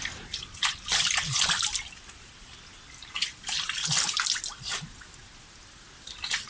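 Hands scooping and splashing water in a shallow stream as a man washes, in three bouts of splashing with quieter trickling between.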